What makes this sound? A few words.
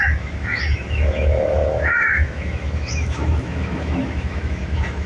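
crow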